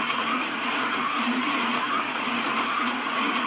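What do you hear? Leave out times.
Scalextric velodrome slot cars lapping the banked oval track, their small electric motors whirring steadily and wavering a little in pitch as the cars circle.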